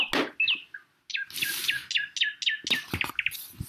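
A small bird chirping: a few single falling chirps, then a quick run of about eight falling chirps between about one and three seconds in. A sharp knock comes about a third of a second in, and a couple of clicks come near the end.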